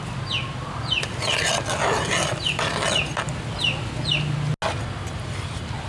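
Chicks peeping in short, high, falling chirps, often in pairs. Midway a ladle stirs and splashes liquid in an aluminium pot, with a sharp metal clink a little after two and a half seconds in, the loudest sound.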